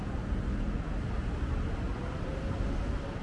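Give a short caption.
Steady rumble of city road traffic.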